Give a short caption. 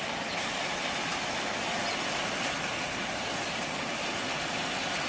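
New Holland CR 8080 combine harvester running while cutting soybeans: a steady drone of engine and threshing machinery.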